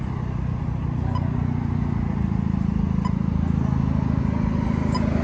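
Road traffic: vehicle engines running close by as a steady low rumble. A faint short tick repeats about every two seconds.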